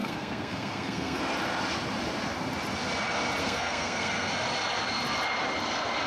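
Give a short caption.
Jet airliner passing.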